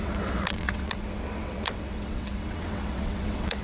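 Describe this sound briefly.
Engine shed ambience: a steady low hum with scattered sharp clicks and metallic knocks at irregular intervals.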